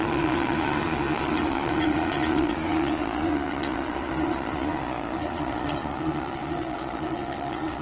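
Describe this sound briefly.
Case IH Quadtrac 540's six-cylinder diesel engine pulling a six-furrow plough under steady load. It is a steady drone that fades gradually as the tractor moves away.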